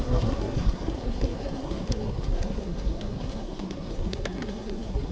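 Husqvarna 125 cc four-stroke supermoto engine running while riding in heavy rain on a wet road, under a steady hiss of rain and road spray, with scattered raindrop ticks. The engine note drops about four seconds in and then picks up again.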